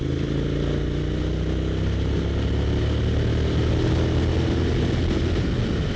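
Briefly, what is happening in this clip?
Suzuki SV1000S's V-twin engine pulling under acceleration in a high gear without a downshift.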